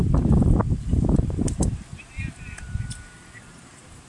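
Several voices talking and calling over one another, loud for the first two seconds and then dropping away, with a thin steady high tone lasting about a second near the end.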